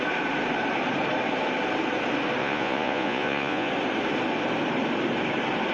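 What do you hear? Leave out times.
Helicopter overhead, heard as a steady wash of engine and rotor noise with no distinct blade beat.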